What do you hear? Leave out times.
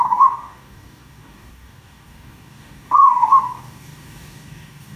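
Zebra dove (merbok, perkutut) cooing.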